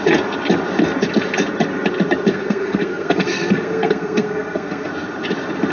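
Horses' hooves clopping at a walk on hard dirt, mixed with the men's footsteps: uneven knocks, a few each second.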